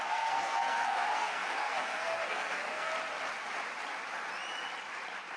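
Audience applauding, gradually dying down toward the end.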